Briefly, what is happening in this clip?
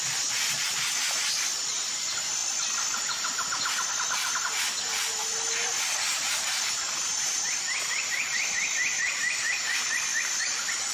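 Outdoor nature ambience: bird chirps and calls over a steady high insect buzz.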